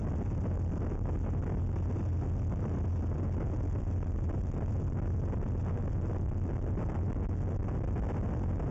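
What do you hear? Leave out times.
Motorcycle riding at road speed, its engine a steady low drone under heavy wind noise on the camera microphone, loud throughout with no let-up.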